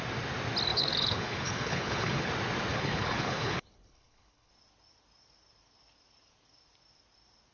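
Steady rushing of a waterfall, with a brief high chirp about a second in. The rush cuts off abruptly just before four seconds, leaving a faint, steady, high-pitched insect trill.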